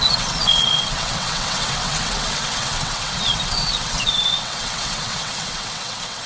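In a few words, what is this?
bird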